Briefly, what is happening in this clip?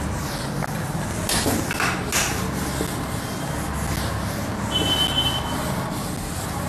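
Whiteboard duster wiping across a whiteboard.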